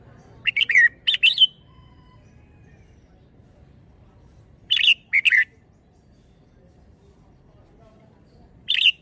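Red-whiskered bulbul singing three short, loud phrases about four seconds apart, each a quick run of two or three falling whistled notes.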